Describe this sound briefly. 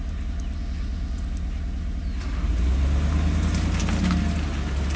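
Plastic fishing kayak dragged up into a pickup truck's bed.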